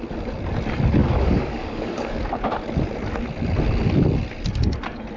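Specialized Levo SL mountain bike rolling along a dirt singletrack, with wind buffeting the microphone in two gusts and a quick run of sharp clicks and rattles from the bike about four and a half seconds in.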